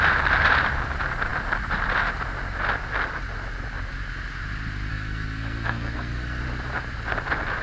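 Honda X4 motorcycle's inline-four engine running at low revs in slow traffic, with wind rush on the microphone. The wind hiss is strong at first and dies away within the first second or so as the bike slows, leaving the engine's low drone, which rises slightly in pitch past the middle.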